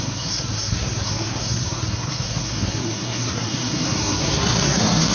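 Low engine rumble of a motor vehicle in the background, swelling to its loudest about five seconds in, with a few short high chirps in the first couple of seconds.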